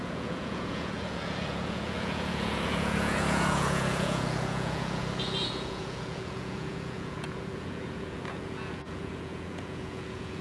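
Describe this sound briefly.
Road traffic passing close by.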